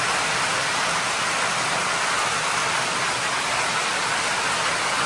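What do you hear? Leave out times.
Heavy rain pouring steadily on the forest and shelter.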